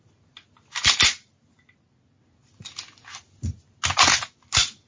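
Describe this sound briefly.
Airsoft 1911 pistol being reloaded over and over.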